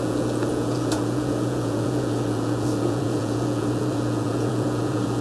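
Steady hum of an aquarium filter motor with a light hiss of water, and a few faint clicks.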